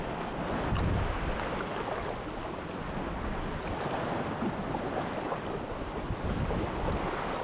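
Wind buffeting the microphone over small waves washing on a shallow sandy shore, with a stronger gust about a second in.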